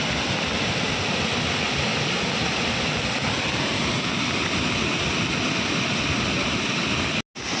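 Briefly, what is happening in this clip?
Bhadbhada waterfall in high monsoon flow: a broad curtain of muddy water pouring over a rock ledge, heard as a steady, loud rushing.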